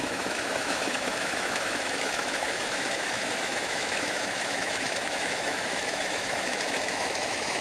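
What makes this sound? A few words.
stream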